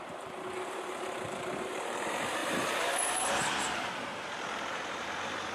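A vehicle passing by: the traffic noise swells to its loudest a little past the middle, then fades away.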